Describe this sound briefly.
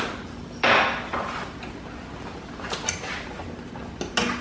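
Metal fork clinking and knocking against a skillet while chicken is moved around in the sauce: a handful of sharp clinks.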